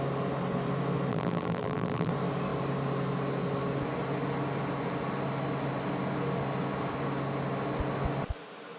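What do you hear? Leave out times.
Foam extrusion line running: a steady mechanical hum with a few faint whining tones.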